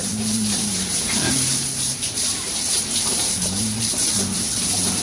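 Water from a hose spraying onto pigs and the wet concrete floor of their pen, a steady hiss, with the pigs grunting as they are bathed.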